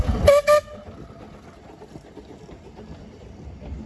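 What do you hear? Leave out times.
Narrow-gauge steam locomotive hauling coaches, its running growing louder as it approaches.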